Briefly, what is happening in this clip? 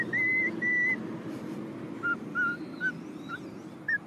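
A tune whistled in short, clear notes, some in quick runs.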